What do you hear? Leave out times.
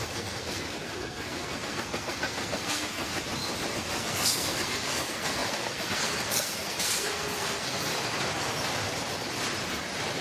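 Double-stack intermodal well cars of a long freight train rolling past: the steady noise of steel wheels on the rails.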